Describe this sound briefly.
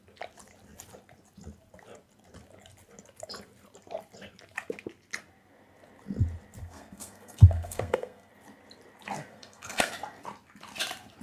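Pit bull eating raw meat close to a microphone: wet chewing, biting and lip-smacking in quick, irregular clicks and squelches.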